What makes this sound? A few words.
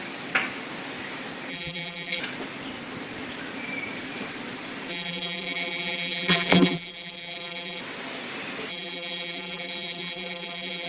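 longbow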